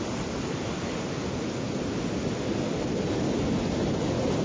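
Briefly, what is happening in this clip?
Ocean surf and wind buffeting the microphone.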